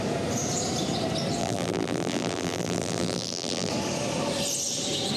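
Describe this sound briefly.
Go-kart running on the track, its motor note wavering up and down continuously, with short high squeals coming again and again.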